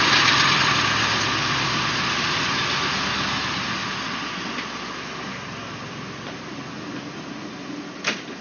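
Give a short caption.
Class 35 Hymek diesel-hydraulic locomotive D7018 pulling away.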